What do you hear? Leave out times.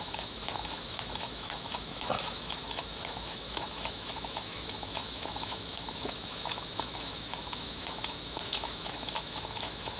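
A yellow Jindo dog licking ice cream out of a plastic cup: faint, irregular wet licking clicks.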